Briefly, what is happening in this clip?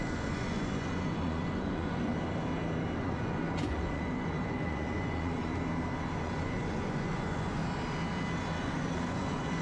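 Ship's cargo crane's electric motor and hydraulic pump running at full speed, a loud steady hum with a thin high whine on top. The crane starting and running shows that the newly fitted emergency stop relay works.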